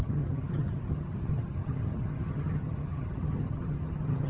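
Low rumble inside a car's cabin: the car's running and road noise, heard from inside.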